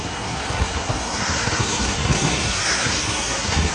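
Steady wash of surf and wind on a beach, with wind buffeting the microphone in a low, fluctuating rumble.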